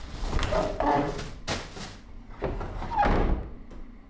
Sound effects > Human sounds and actions
Throwing away garbage
Throwing away some garbage while hanging out in the recycling room recording other things. Recorded with a Zoom H1.
garbage, impact, rubbish, throw, throwing, trash